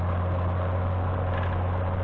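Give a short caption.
John Deere 7710's 8.1-litre six-cylinder diesel engine running under load as the tractor pulls a deep reversible plough through the soil, holding a steady pitch throughout, with a few faint clicks.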